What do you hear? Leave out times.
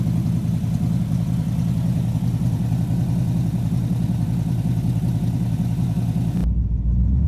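1974 Corvette's carbureted V8 idling steadily, with an even low exhaust pulse.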